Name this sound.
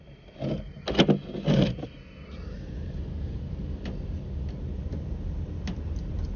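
water filter screen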